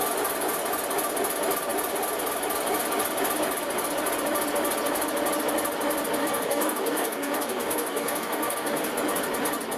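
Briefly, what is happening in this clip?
5-inch gauge miniature steam locomotive running on compressed air on a rolling road, its wheels spinning on the bearing rollers.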